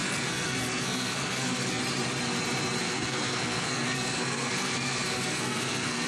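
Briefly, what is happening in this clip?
Wet/dry shop vacuum running steadily on an air conditioner's condensate drain line, sucking water and slime out through a hose fitted to the drain port.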